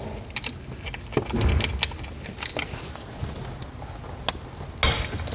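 Light metallic clicks and clinks of a hand tool and small metal parts being handled, with a low rumble near one and a half seconds in and one sharp, loud click about four and a half seconds in. The sounds come from an Allen key working the threaded access plugs out of the engine's timing cover.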